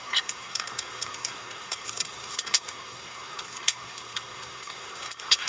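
Pink polystyrene foam being gripped with pliers and pulled out of a foam wing: scattered small clicks and crackles, with a few short squeaks near the start.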